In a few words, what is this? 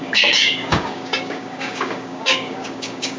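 frying egg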